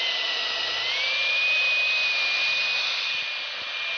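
FLEX Turbo 24V cordless hammer drill, on speed 1 with turbo mode on, its motor whining steadily under load as a large bit bores into pressure-treated timber. The whine steps up in pitch about a second in, holds, and sags slightly near the end.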